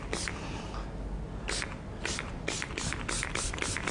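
Styling product being applied to long hair: a series of short, crisp crackles, a few at first, then after a pause of about a second a quicker, irregular run of them.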